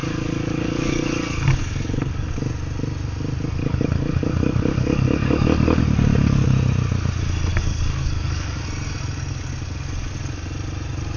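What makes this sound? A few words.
motorcycle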